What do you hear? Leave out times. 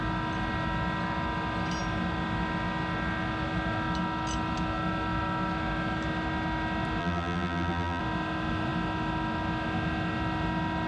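Monarch 10EE metal lathe running with its spindle turning a small bronze part: a steady hum and whine from the machine's drive at an even level.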